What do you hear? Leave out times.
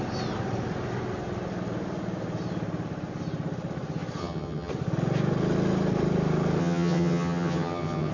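Small motor scooter engine running while riding.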